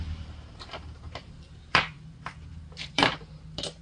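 Scattered sharp clicks and knocks of small plastic radio parts being handled on a workbench, the loudest about two and three seconds in and a few more near the end, over a low steady hum.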